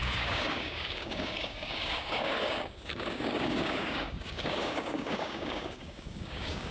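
Wind buffeting a handheld action camera's microphone, with the hiss of a snowboard sliding through powder snow swelling and fading every second or two as it turns.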